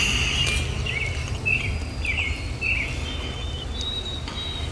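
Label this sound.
bird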